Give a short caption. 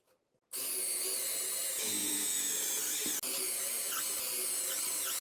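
Brushless motor of a Parkside Performance 12V cordless drill driver running in repeated bursts, each starting and stopping abruptly.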